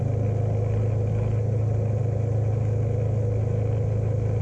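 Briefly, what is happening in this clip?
John Deere lawn tractor engine running at a steady speed while towing a lawn sprayer, an even, unchanging drone with a strong low hum.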